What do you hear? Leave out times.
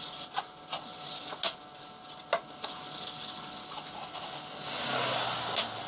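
Hand scraping and rubbing on metal parts in short, irregular strokes, with a few sharp clicks as tools or parts knock together.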